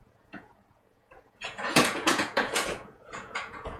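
Cardboard box and packaging being handled and pulled open by hand: a quick run of crackling, clicking rustles that starts about one and a half seconds in and thins out near the end.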